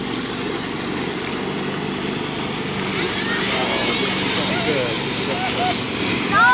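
Tow boat's motor running steadily under a rush of wind and water, with distant calls from the tube riders, then a loud drawn-out yell lasting under a second near the end.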